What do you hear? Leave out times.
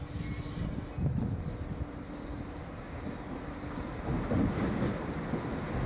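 Irish Rail 22000 class diesel multiple unit approaching and running past on the line.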